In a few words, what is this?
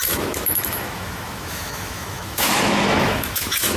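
rifle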